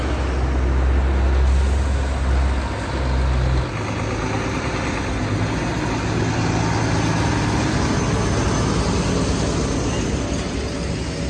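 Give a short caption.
Heavy-haul truck tractor's diesel engine running as it pulls a loaded low-loader trailer past, with tyre and road noise.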